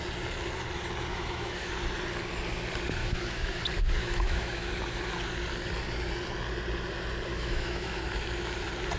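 Steady low mechanical hum with one constant tone, like a distant engine or machine running. A few soft knocks and thumps come about two and a half to four seconds in.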